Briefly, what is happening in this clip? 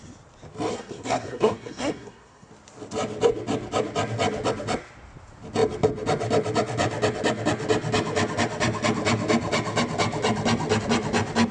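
Bare hacksaw blade, held in a rag, sawing back and forth through the top of a 55-gallon plastic barrel.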